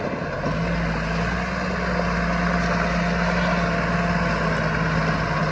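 Diesel engine of a Tata 715 4x4 truck with a Tata Cummins engine, running steadily as the truck crawls over rocks through a streambed. It settles into a steady drone about half a second in.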